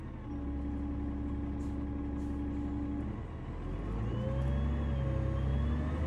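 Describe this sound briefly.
A 2005 New Flyer D40LF bus with a Cummins ISL 8.9 L turbocharged inline-six diesel runs steadily at low speed.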